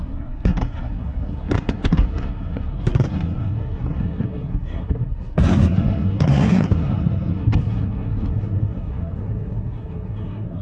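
Aerial firework shells bursting: a string of sharp bangs, the loudest just under five and a half seconds in with a rolling rumble after it, over steady background noise.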